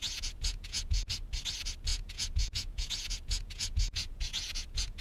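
Pen scribbling on a drawing surface: a run of quick, scratchy strokes, about three a second.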